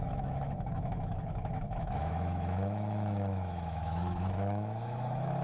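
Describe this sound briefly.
Billy Boat PRT axle-back exhaust on a C6 Corvette Grand Sport's supercharged 6.2-litre LS3 V8, heard right at the quad tips while driving: a steady deep exhaust note.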